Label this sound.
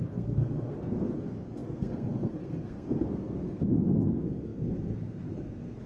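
thunder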